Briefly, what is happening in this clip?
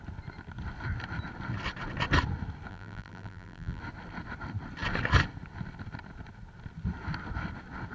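Choppy water slapping against the hull of a small fishing boat.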